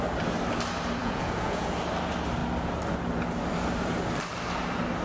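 Ice hockey rink ambience during play: a steady low hum and rumble through the arena, with a few sharp clacks of sticks and puck on the ice.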